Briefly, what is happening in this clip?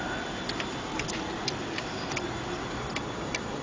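Hermle wall clock's pendulum movement ticking steadily.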